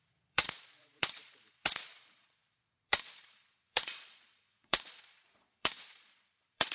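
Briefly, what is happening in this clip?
Suppressed AR-15-style rifle fired semi-automatically.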